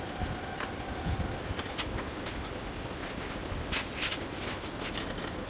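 A cloth being rubbed by hand over a motorcycle drive chain to wipe off the diesel used to clean it: a few short rubbing strokes, two close together about three and a half seconds in, over a steady background hiss.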